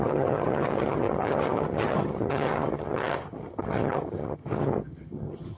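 Wind buffeting the camera's microphone while its holder runs down a sand dune, with short puffs roughly every half second, which thin out in the last couple of seconds.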